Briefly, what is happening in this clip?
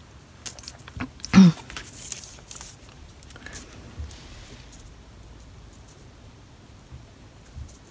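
Hands handling craft materials on a tabletop.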